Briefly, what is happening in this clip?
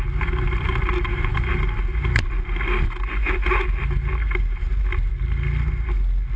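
Can-Am Renegade ATV's V-twin engine running steadily as the quad rides into a muddy water hole.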